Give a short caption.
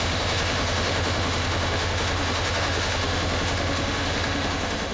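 A wooden river boat's engine running steadily under way.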